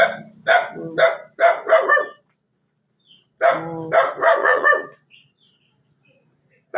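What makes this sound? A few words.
dog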